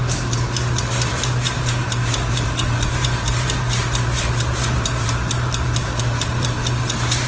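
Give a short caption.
Room tone.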